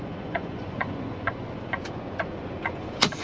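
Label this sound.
turn signal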